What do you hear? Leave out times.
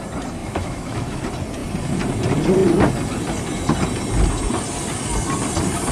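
Decauville 0-4-0 tank steam locomotive hissing steam, with scattered metallic clanks and clicks.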